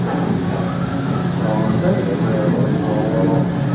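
Indistinct chatter from people talking nearby, over a steady low hum and a high hiss of room noise.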